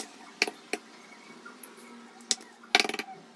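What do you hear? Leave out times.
Eggs being tapped and cracked against a glass: a few separate light clicks.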